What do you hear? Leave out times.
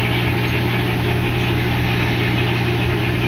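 Aquarium filtration equipment running: a steady low hum with a constant hiss of moving water.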